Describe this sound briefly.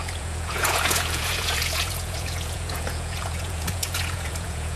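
Water trickling and splashing.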